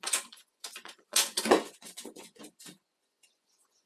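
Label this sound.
handling noise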